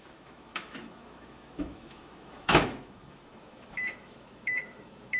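Microwave oven door shut with a loud thump about two and a half seconds in, after a few light knocks, then three short keypad beeps as the cook time is entered.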